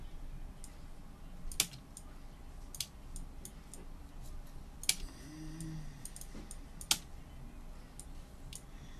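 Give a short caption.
Computer keyboard and mouse clicks: scattered sharp taps at irregular intervals, over a low steady hum.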